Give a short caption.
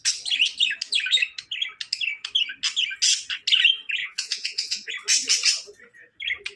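Pet budgerigars chattering.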